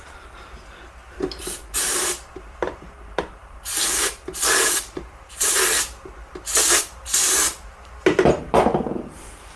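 Aerosol can of ThorroClean bore cleaner sprayed in about six short hissing bursts onto the cleaning rod, wetting the brush before it goes down the bore. Two sharp knocks follow near the end.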